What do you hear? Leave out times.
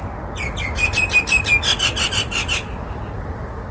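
A bird calling.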